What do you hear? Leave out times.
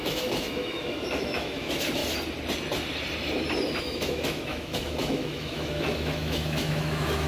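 Train running along the track, its wheels clicking over the rail joints.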